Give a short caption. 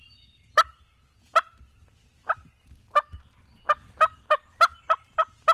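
Turkey hen calling imitated on a hunter's turkey call: a few spaced single notes.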